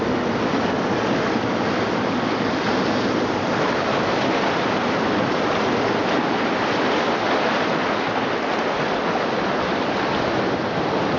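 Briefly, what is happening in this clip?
Recorded ocean surf played through speakers built into a sculpture: a steady wash of waves.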